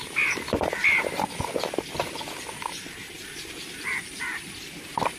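A wooden spatula and hands knocking and scraping in a plastic bowl of mud: a few sharp knocks and lighter clicks. Short bird chirps sound in the background.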